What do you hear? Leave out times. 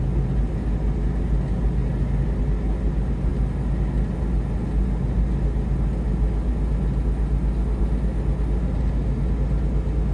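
Steady engine and road noise of a vehicle driving on an interstate highway.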